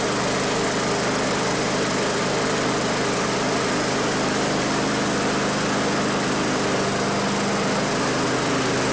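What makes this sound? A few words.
lawn mower engine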